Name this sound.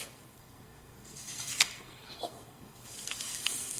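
apple crunch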